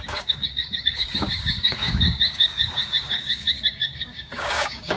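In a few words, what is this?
animal call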